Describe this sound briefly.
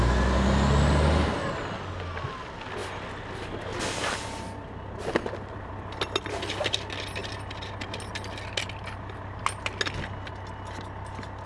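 Fire engine idling steadily, with scattered metal clanks, knocks and scrapes from a firefighter working a hydrant's caps and hose couplings with a ratcheting hydrant wrench.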